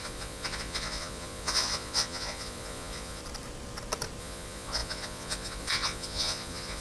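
Scissors cutting out a piece of paper with a napkin glued on: faint, irregular snips and small clicks, the sharpest about five and a half seconds in.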